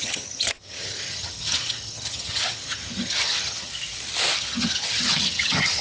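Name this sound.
watering can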